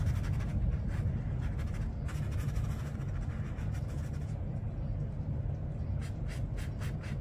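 Watercolour brush stroking and dabbing across paper, a soft repeated scratching. The strokes come at about three a second near the end, over a low steady hum.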